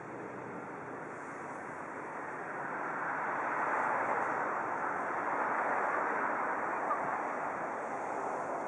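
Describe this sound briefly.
Road traffic: a continuous rush of passing cars that swells and fades several times as vehicles go by.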